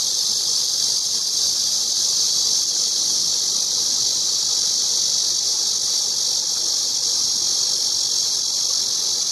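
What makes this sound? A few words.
cicada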